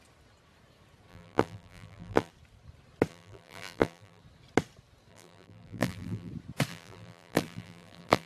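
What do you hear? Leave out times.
A thin sapling's wooden trunk being hacked at its base with a hand-held cutting tool.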